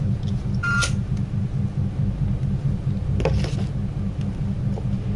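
Steady low hum, with a short high beep and click about a second in and another faint click later.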